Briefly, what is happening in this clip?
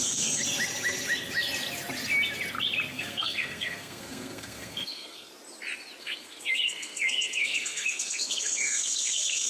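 Birds chirping and singing, with whistled notes that rise and fall and quick trills.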